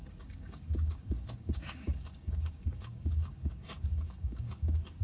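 Dog licking whipped cream from a small cup held in a hand: a steady rhythm of wet laps and soft knocks, about three a second, starting about a second in.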